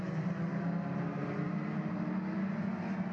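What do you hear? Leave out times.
Several dirt-track stock cars' engines running together as the pack laps the oval: a steady, loud drone in which the engine pitches drift slowly up and down.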